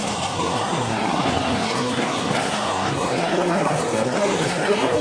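Several superbike engines running in a steady drone, mixed with the shouting and calling voices of a large crowd that grow stronger near the end.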